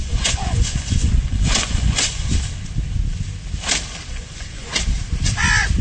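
Bundles of rice stalks whacked down hard on upturned concrete cylinders, about five sharp, irregularly spaced strikes: hand threshing, knocking the grain loose from the straw.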